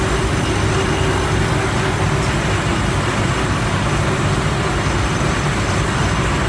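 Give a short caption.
Steady, loud hum and rush of running machinery, heaviest in the low end.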